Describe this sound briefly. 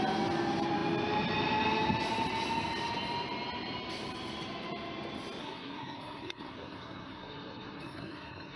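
Siemens Desiro RUS 'Lastochka' electric multiple unit pulling out of the station: a steady hum.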